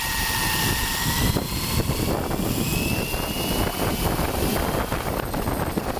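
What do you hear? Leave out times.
Traxxas Slash RC truck's electric motor and drivetrain whining, the pitch climbing and falling again and again as the truck speeds up and slows, heard from a camera on the truck.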